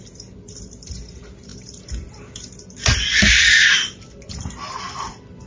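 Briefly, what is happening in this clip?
Red plastic spoon scooping and stirring wet, sauce-covered pasta and vegetables in a dish. It makes soft squelching and scraping, with a few sharp clicks of the spoon against the dish.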